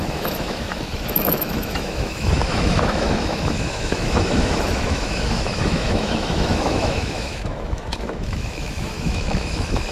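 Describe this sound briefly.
Mountain bike riding fast over a rough forest trail: a continuous rattle and clatter of the bike over roots and stones.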